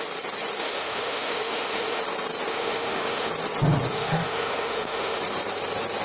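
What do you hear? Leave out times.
Ground spice paste with yogurt sizzling in hot oil in a nonstick kadai, the sizzle slowly dying down as it fries. A few short knocks.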